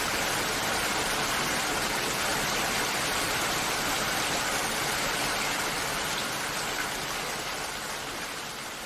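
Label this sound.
rain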